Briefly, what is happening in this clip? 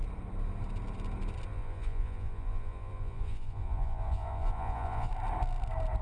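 Chevrolet Corvette Z06's 7.0-litre LS7 V8 driven hard, heard from inside the cabin, revving up again and again under a heavy low rumble. Tyres squeal in several drawn-out, wavering bursts as the car drifts through corners.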